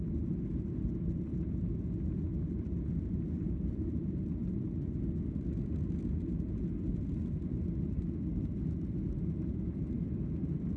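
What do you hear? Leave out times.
Jet airliner engines at takeoff thrust heard from inside the cabin: a loud, steady low rumble through the takeoff roll and lift-off.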